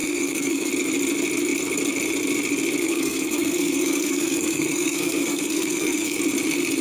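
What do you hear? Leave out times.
Small twin-piston Stirling engine running steadily with its propeller spinning: a continuous mechanical clattering of the running gear with the propeller's whir. The owner takes the clattering for a sign of a lot of friction inside the engine.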